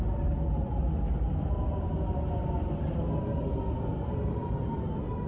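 Metro train pulling into an underground station: a loud, steady low rumble of the carriages rolling past, with the electric whine of the train's motors running through it as it slows to a stop.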